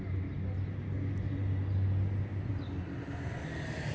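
Outdoor street ambience: a steady low rumble of traffic, with a hiss that swells and fades near the end.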